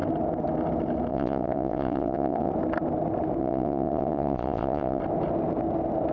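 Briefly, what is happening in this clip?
Steady wind and road noise on a bicycle-mounted camera while riding, with motor traffic running close alongside.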